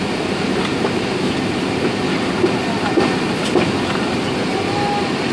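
Cabin noise inside an Airbus A380 taxiing: a steady low rumble, with three short knocks about two and a half to three and a half seconds in.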